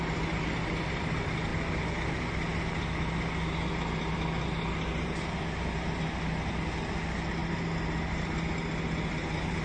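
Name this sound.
truck engine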